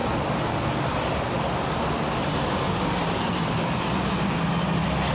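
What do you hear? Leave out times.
Steady road traffic noise with engines running.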